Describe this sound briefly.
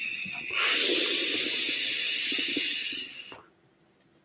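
Breath hissing through an e-cigarette as a man draws on it and blows out vapour.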